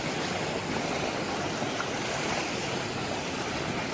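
Ocean surf washing in over volcanic rocks on an incoming tide: a steady rush of water, mixed with wind.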